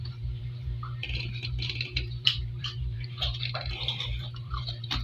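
Crunching and chewing of crispy puffed vegetable chicharron, with irregular crackles and sharp clicks and the dry rattle of pieces picked from a bowl, over a steady low hum.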